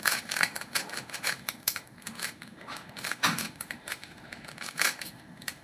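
Square-1 puzzle being turned quickly during a speedsolve: a rapid, irregular run of plastic clicks and clacks as its layers twist and slice.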